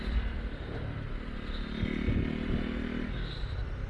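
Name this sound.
motorcycle engine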